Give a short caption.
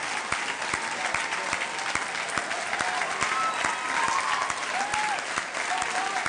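Large audience applauding steadily, many hands clapping at once.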